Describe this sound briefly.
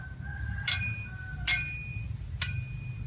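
A machete blade chopping and trimming a thin wooden stick: about a dozen sharp chops at uneven intervals, several with a brief metallic ring, over a low steady rumble.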